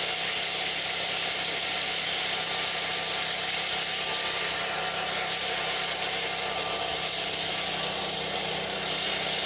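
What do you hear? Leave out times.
1977 Wheel Horse C-120 garden tractor's engine running steadily with its snowblower attachment churning snow, a continuous mechanical whir and rattle over a low engine hum.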